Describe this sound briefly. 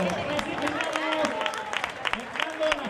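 A man's voice speaking continuously and excitedly, an announcer commenting on runners as they finish.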